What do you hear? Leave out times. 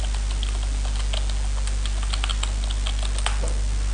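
Typing on a computer keyboard.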